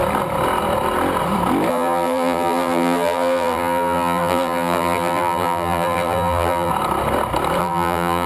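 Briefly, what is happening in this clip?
Honda 250 four-stroke motocross bike's single-cylinder engine ridden hard, its pitch rising and falling again and again through throttle and gear changes, heard close up from a camera mounted on the bike.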